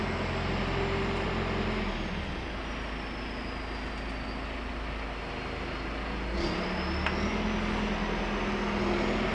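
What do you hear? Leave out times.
Sand truck's engine running as the truck moves slowly, with a steady hum.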